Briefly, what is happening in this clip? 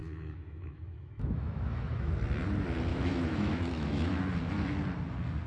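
A pack of off-road dirt bikes racing at full throttle, many engines revving together with pitches wavering over one another.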